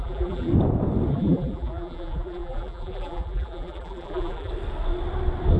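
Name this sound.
wind noise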